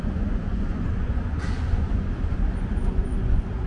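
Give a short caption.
Outdoor street ambience: a steady low rumble of wind on the microphone mixed with distant road traffic.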